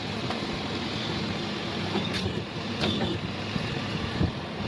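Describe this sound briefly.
Hydraulic single-die paper plate machine running: a steady hum from its motor-driven hydraulic pump, with a few sharp clicks from the machine.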